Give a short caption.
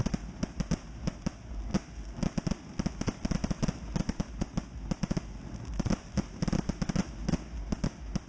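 Display fireworks.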